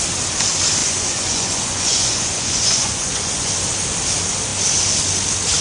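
Hobby servos of a 3D-printed hexapod robot whirring faintly as it tilts its body in place, the high-pitched whir swelling and fading several times over a steady hiss.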